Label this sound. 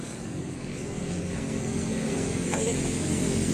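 vehicle engine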